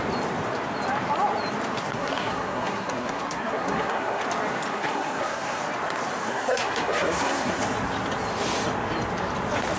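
Soccer-match ambience: a steady murmur of distant voices from players and spectators, with a few brief calls and faint knocks.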